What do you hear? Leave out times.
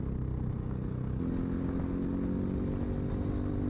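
Onboard sound of a Briggs & Stratton LO206 single-cylinder four-stroke kart engine at racing speed. Its pitch climbs on each straight and drops as the kart slows for a corner, several times over.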